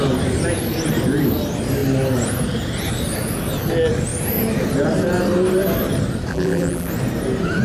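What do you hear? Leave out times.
Electric RC touring cars racing on an indoor carpet track: many high-pitched motor whines rising and falling as the cars accelerate and brake, over a steady hall rumble and voices in the background.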